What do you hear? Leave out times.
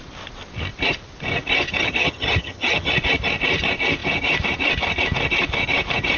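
A small hand saw cutting through a dead fallen log in quick back-and-forth rasping strokes.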